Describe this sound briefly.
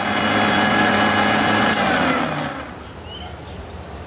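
Electric blender (mixer-grinder) motor running, whipping egg, garlic and oil into a thick emulsified sauce. A light knock comes first.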